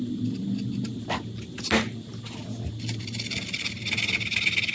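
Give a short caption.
Paint marker tip scratching faintly across a painted light switch cover as a moon is drawn in white.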